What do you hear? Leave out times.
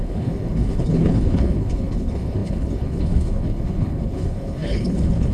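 Steady low road and engine drone heard inside a semi-truck's cab while cruising at highway speed.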